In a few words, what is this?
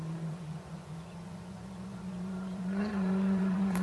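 pickup truck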